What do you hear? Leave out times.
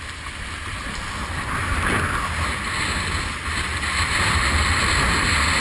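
Wind buffeting the microphone over the steady rush and hiss of water spraying past a planing windsurf board on choppy water.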